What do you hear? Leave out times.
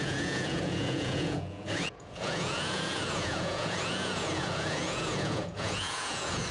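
Corded electric drill boring holes through a wooden board in several runs.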